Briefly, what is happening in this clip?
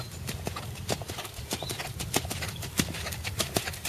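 Hoofbeats of a horse moving under a rider on sand arena footing.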